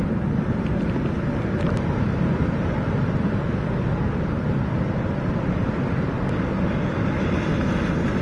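Steady rushing noise of wind and heavy rain, strongest in the low range, with a few faint clicks near the start.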